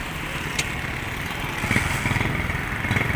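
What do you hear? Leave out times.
Floodwater rushing across a road, a steady noisy rumble with wind on the microphone.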